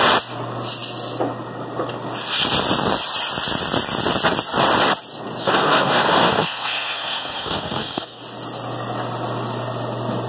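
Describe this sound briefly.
Sandpaper held against a freshly resurfaced brake rotor spinning on an Ammco brake lathe.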